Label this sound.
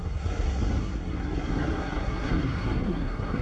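jet engine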